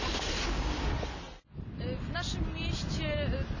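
Outdoor street noise with passing traffic, cut off abruptly for a moment about one and a half seconds in, then people talking.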